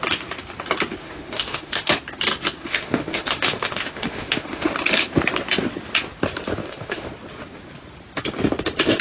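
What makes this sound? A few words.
scissors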